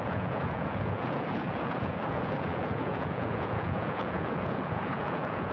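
Grad multiple rocket launcher salvo: rockets launching in quick succession make a continuous loud roar, which fades in the last second and cuts off abruptly.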